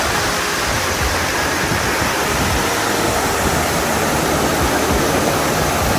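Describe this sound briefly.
A creek's water running steadily, an even rush of noise.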